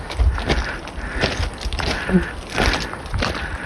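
Footsteps crunching irregularly on loose rock and scree along a rocky trail, with one sharp click on stone about three and a half seconds in.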